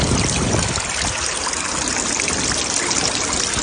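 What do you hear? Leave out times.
Water trickling steadily in a shallow stone water feature.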